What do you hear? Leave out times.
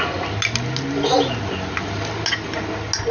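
A utensil clinking and scraping against a bowl as salad is scooped out onto a tortilla.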